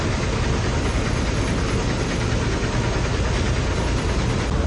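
Steady low rumble and hiss of a moving vehicle.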